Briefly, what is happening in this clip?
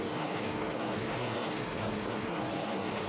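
Loud, steady rush of whitewater pouring through a river rapid, unbroken and even throughout.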